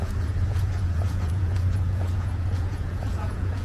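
Footsteps on stone paving at a steady walking pace, about two steps a second, over a steady low hum.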